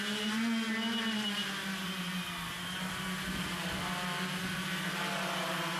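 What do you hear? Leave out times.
Hexacopter's six electric motors and propellers running with a steady buzzing hum.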